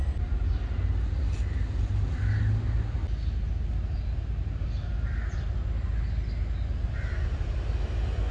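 A crow cawing several times, one short call about every two seconds, over a steady low rumble.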